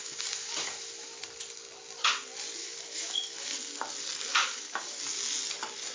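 Dried California chiles, onion and garlic sizzling as they fry in a little oil in a frying pan, with a wooden spoon stirring and scraping them around the pan and knocking against it a few times.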